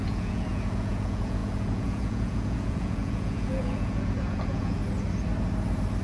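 JCB 4CX backhoe loader's diesel engine running steadily under working load while the backhoe boom swings and lowers into the trench.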